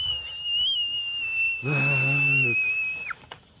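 A girl's long, shrill scream while sledding, held unbroken at one high pitch and cutting off about three seconds in.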